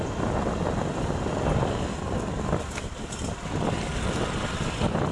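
Motorcycle riding along a bumpy dirt track, its engine noise mixed with heavy wind buffeting on the microphone in a steady low rumble.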